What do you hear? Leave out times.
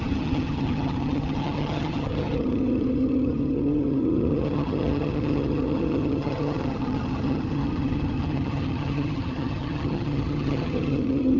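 A small vehicle engine running steadily under way, its pitch rising and easing back several times as the throttle changes.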